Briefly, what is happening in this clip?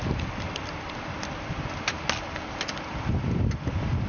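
Strong wind buffeting the microphone in gusts, with a low rumble, near a large tornado. Scattered sharp ticks run through it.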